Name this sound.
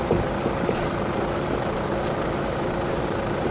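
machine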